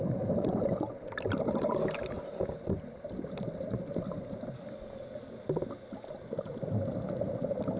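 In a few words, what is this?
scuba bubbles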